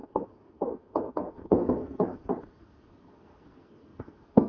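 A stylus knocking and tapping on a writing surface during handwriting: a quick run of about a dozen short taps, a pause of a second or two, then more taps near the end.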